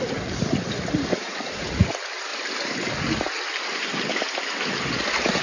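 Outdoor riverside ambience: wind buffeting the microphone in uneven gusts over a steady hiss of flowing river water, with one light knock about one and a half seconds in.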